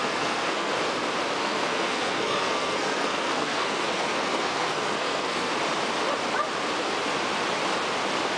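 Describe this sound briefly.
Water pouring over a river weir: a steady, unbroken rush of white water.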